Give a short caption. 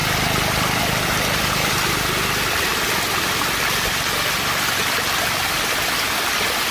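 Steady rushing and gurgling of water swirling down into a whirlpool vortex.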